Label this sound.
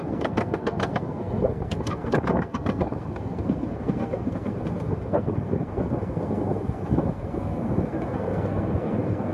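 miniature train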